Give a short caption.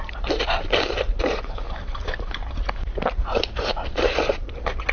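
Close-miked eating sounds of a person biting into and chewing roasted pork.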